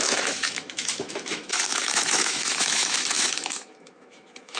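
Thin clear plastic bag crinkling as it is handled and a strip of sealed plastic packets of diamond-painting drills is pulled out of it. The crinkling stops abruptly near four seconds in.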